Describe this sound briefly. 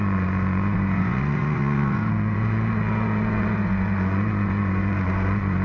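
Suzuki SV650's V-twin engine at track pace, heard from on board: its pitch climbs and falls again and again through the corners.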